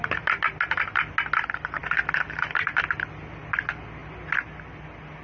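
Rapid clicking and tapping of a small hard black plastic container being handled, its hinged parts knocked and fiddled together; the clicks come thick and fast for about three and a half seconds, then thin out to a few single clicks.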